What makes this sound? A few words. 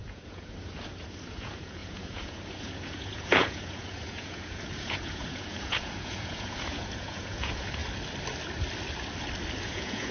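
creek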